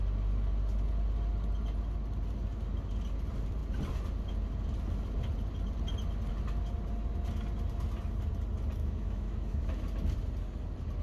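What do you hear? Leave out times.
Scania OmniCity single-deck bus under way, heard from inside the passenger saloon: a deep, steady rumble with the engine note rising and falling as it drives.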